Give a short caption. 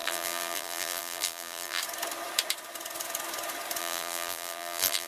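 Food-prep handling sounds over a steady hum. First, papery rustling and cracking as a garlic bulb is broken and peeled by hand.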